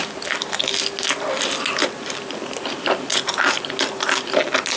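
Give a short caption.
Close-miked biting and chewing of a cream-filled, chocolate-coated pastry: irregular crisp crunches with softer chewing between.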